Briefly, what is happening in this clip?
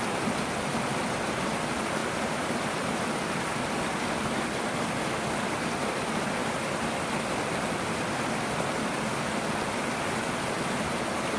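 Two small twin waterfalls pouring over rocks into a shallow pool, a steady splashing rush of water.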